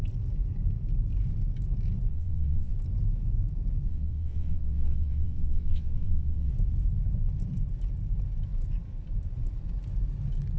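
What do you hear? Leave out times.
Steady low rumble of a car's engine and tyres heard from inside the cabin while driving, with a few faint ticks and knocks scattered through it.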